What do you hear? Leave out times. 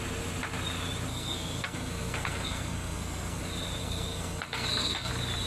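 Steady low drone of ships' engines running in harbour.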